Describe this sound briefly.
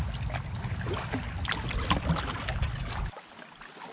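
Water dripping, trickling and lapping around a canoe being paddled, with scattered small clicks.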